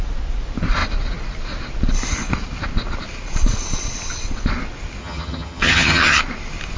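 Tall grass and weeds rustling and swishing as someone wades through them on foot, with scattered crackles. About five and a half seconds in, a louder, brief scrape as a grass stem drags across the camera.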